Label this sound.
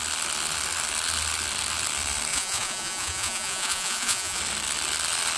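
milk frother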